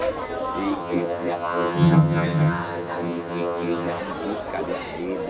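A congregation praying aloud all at once, many voices overlapping in a loud, indistinct babble, with one voice holding a note briefly about one and a half seconds in.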